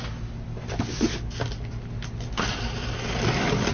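Handling noise from opening sports-card packaging: scattered light clicks and knocks, then a rustling of wrapping for about a second and a half in the second half.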